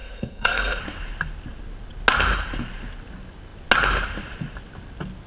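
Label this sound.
gunshot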